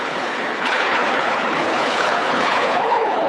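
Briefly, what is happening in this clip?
Steady din of an ice hockey game: skates on the ice and voices of players and spectators.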